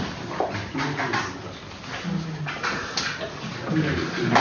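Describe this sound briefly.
Low, indistinct voices of people talking in the background, with no single clear speaker.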